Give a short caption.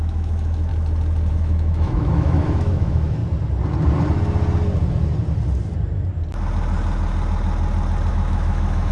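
Foden Alpha 3000 tractor unit's diesel engine idling steadily, heard beside the rear wheels.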